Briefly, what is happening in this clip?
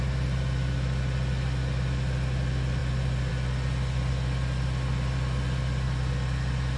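Diesel engine of a small crawler bulldozer running steadily with a low, even drone while it pushes soil.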